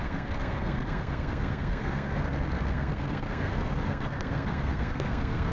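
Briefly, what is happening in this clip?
125 cc single-cylinder motorcycle engine held flat out in fifth gear at about 105 km/h top speed: a steady, unchanging drone mixed with wind rushing past the rider.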